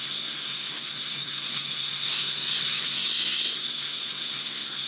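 Night insects, most likely crickets, trilling in a steady high chorus. About two seconds in, a louder hiss rises over the chorus for a second and a half, then fades.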